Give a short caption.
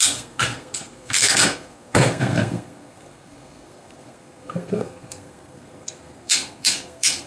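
Hand crimp tool clicking as it is squeezed shut on a socket pin on a thin wire.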